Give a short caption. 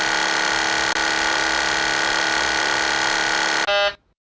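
Boeing 737-800 cockpit aural warning tones.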